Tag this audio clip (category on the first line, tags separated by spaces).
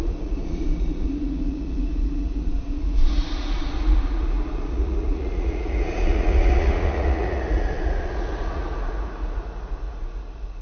Soundscapes > Other
tunnel Wind Windy